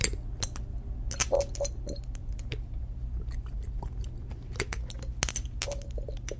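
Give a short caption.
Close-miked handling of a glass dropper bottle of scalp oil.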